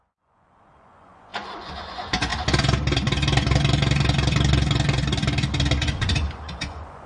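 A 1969 Ford Capri engine is cranked on the starter and catches about one and a half seconds in. It runs loud and uneven for about four seconds, then cuts out near the end: the engine stalls.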